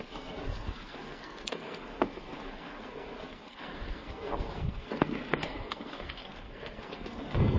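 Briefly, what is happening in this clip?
Mountain bike rolling over a rough trail: a steady crackle of tyres on stones and dirt, with scattered knocks and rattles from the bike.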